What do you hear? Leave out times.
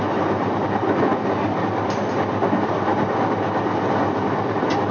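Running noise heard inside a JR East E233 series electric motor car at speed: wheels running on the rails with clickety-clack over rail joints, under the steady whine of the VVVF inverter and traction motors.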